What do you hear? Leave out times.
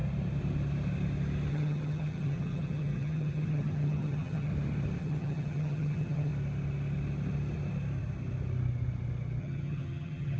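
ATV engine running steadily while riding a dirt trail.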